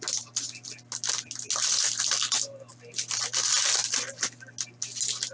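An Upper Deck Contours hockey card pack's wrapper being torn open and crinkled by hand, in a run of rustling bursts that are loudest about two seconds in and again near four seconds.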